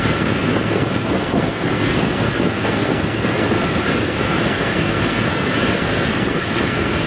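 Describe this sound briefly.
Train ploughing through floodwater over the track: a loud, steady rush of churning, splashing water mixed with wind on the microphone and the running of the train.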